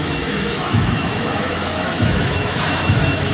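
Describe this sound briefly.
Steady gym room noise.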